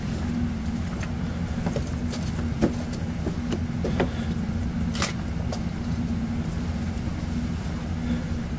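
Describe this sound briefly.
Steady low hum of a quiet surveillance-room recording.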